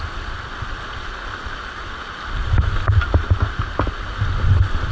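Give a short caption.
Alpine whitewater river rushing around a kayak, heard from a camera mounted on the boat.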